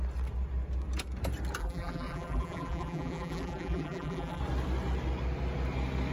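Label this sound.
truck engine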